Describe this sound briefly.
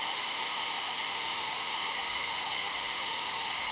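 PYT hair dryer running steadily on its low setting (setting one): an even rush of air with a steady whine over it.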